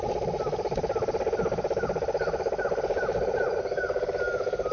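Amazon rainforest animal chorus: a fast, steady trill, with a short chirping call repeated two to three times a second over it.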